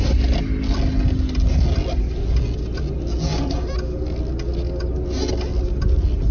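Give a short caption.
Car driving slowly on a rough road: a steady low rumble from the tyres and engine, with frequent small knocks and rattles.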